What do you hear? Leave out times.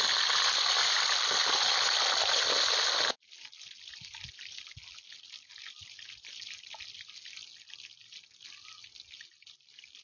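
Fish frying in hot oil in a wok.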